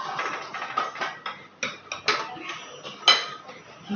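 Metal spoon and fork clinking and scraping against a dish as food is served: a series of sharp clinks, the loudest about three seconds in.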